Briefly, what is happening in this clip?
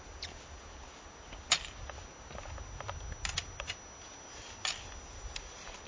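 Footsteps and trekking-pole tips on granite boulders: irregular sharp clicks and scrapes during a scramble up a rocky slope.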